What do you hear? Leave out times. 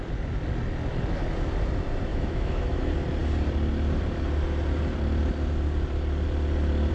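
Motor scooter engine running while being ridden, its pitch slowly rising and falling with the throttle over a steady low rumble.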